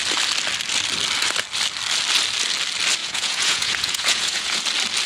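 Plastic courier mailer crinkling and crackling as it is torn open by hand.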